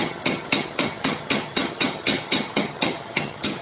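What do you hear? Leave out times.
Hand hammer striking a red-hot railroad spike on a steel anvil, shaping the forged lion head.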